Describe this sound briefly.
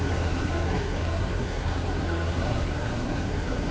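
Piper Warrior's four-cylinder piston engine and propeller running steadily at takeoff power during the takeoff roll, an even drone with no change in pitch.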